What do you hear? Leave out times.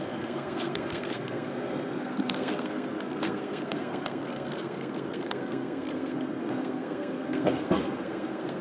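Car driving, heard from inside the cabin.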